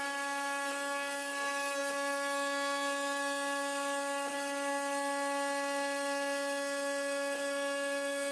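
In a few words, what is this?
CNC router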